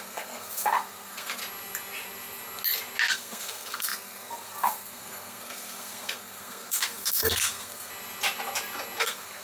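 Irregular light clicks and taps of a spoon and silicone spatula against a non-stick appe pan and batter bowl as dosa batter is spooned into the pan's cavities and spread. About three-quarters of the way through comes a short cluster of louder knocks with a low thump.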